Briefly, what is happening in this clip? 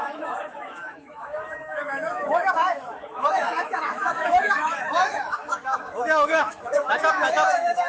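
Crowd chatter at close range: many voices talking over one another at once, loud and unbroken.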